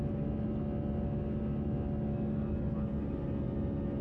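Jet airliner cabin noise in the climb after take-off: a steady, loud rush of air and engine drone with a few steady humming tones running through it.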